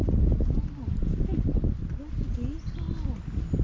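Indistinct voices of people walking close past, with footsteps on a dirt path and a heavy low rumble on the microphone.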